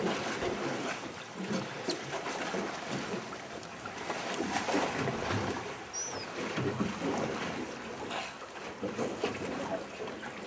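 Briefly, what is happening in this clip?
Wind blowing on the microphone and sea water slapping and washing against the hull of a small boat, rising and falling in waves.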